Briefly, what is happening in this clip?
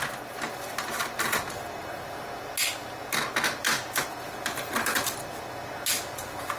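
Irregular sharp clicks and taps, often in quick clusters of two to four, from a screwdriver backing small screws out of a laptop's metal top panel and the screws being put into a small plastic pot.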